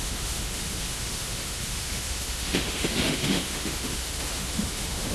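Steady rain-and-thunder ambience: an even rain hiss over a low rumble, with a few faint soft sounds partway through.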